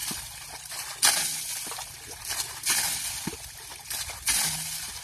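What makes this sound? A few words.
water splashing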